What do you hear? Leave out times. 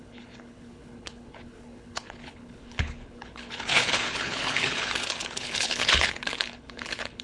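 Plastic grocery packaging crinkling as it is handled: a vacuum pack of sausages and a pouch of ketchup. It comes in three long rustling bursts, with a few sharp taps in between.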